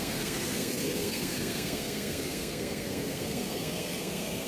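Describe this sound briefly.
Steady rush of water pouring through an open weir sluice gate and churning in the turbulent outflow below.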